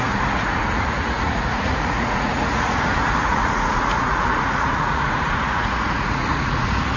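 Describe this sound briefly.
Steady traffic noise from cars driving on a rain-wet road, an even hiss without a single pass-by standing out.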